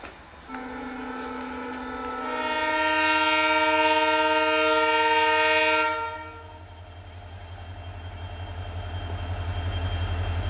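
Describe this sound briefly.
Diesel locomotive horn sounding: brief toots.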